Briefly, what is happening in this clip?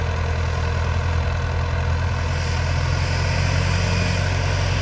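Ursus C-385 tractor's four-cylinder diesel engine running steadily.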